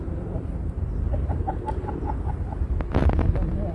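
A bird calling in the background: a quick run of short, evenly spaced clucking calls, about five a second, over steady outdoor rumble. A brief rush of noise comes about three seconds in.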